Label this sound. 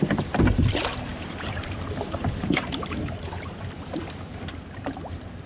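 oars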